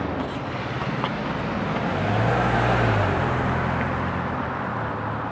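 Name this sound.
car engine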